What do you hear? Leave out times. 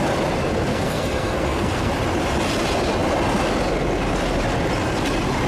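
Double-stack container freight cars rolling past on the rails.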